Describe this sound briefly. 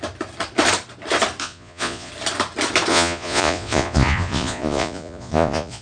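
A clear plastic toy display box being handled and opened: an irregular run of crackles, clicks and rustles of plastic and cardboard.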